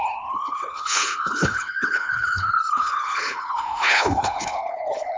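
Fire engine siren sounding a slow wail as the apparatus responds to a call. The pitch climbs for about two seconds, falls for about three, and starts to climb again near the end. A few short rustling knocks sound over it.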